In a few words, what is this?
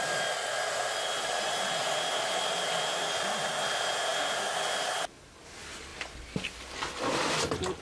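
power tool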